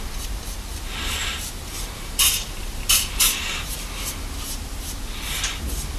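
Small brush scratching and swishing in short, irregular strokes over a plaster of Paris mold, working olive oil into the bait cavities to lubricate the rough plaster and clear out chips. A steady low hum runs underneath.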